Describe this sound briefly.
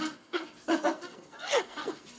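Puppy yipping and whining, many short high calls in quick succession.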